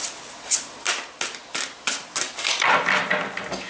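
A tarot card deck being shuffled by hand: irregular soft clicks and slaps of cards against each other, with a denser flurry about three seconds in.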